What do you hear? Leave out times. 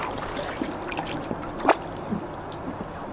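Water splashing and dripping in an inflatable paddling pool as a plastic tub of Orbeez is lowered in and tipped out under the water.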